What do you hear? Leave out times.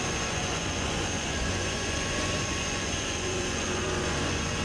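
CNC turning center milling grooves into a chucked part with a driven live tool: dense, steady machining noise with a high whine.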